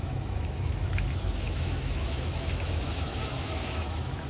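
Ground-level plaza fountain jets spraying and splashing onto wet paving: a hiss that swells about one and a half seconds in and drops away near the end, over a steady low rumble.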